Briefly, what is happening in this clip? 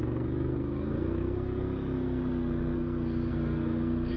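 ATV engine running under way, heard from the machine itself.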